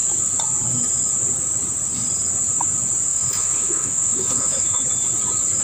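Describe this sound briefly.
Steady, faint, high-pitched insect chorus, a continuous shrill trill from crickets or similar insects in the swamp vegetation.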